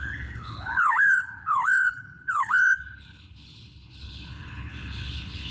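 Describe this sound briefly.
Black-throated laughingthrush singing: loud, clear whistled notes, many falling or hooked in pitch, given in short runs of two to four with pauses between, and a couple of softer raspy passages.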